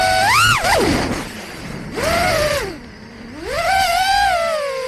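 Electric motors and props of a 4-inch FPV quadcopter (2203 3450kv brushless motors, Gemfan 4052 props) whining as the throttle changes through a manoeuvre, heard from the drone's onboard camera. The whine holds steady, jumps sharply in a brief punch just before a second in, falls away to a low hum as the throttle is cut around three seconds in, then spins back up and eases off near the end.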